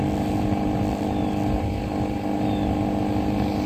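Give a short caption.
A steady hum of several low tones runs throughout, from a running machine or appliance.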